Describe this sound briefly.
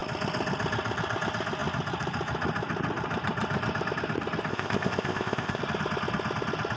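Fishing boat's engine running steadily, with a fast even beat.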